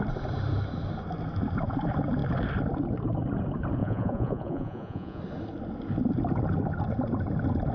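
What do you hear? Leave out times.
Scuba diver breathing through a regulator underwater.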